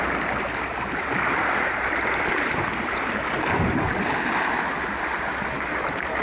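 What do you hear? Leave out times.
Sea water sloshing and lapping.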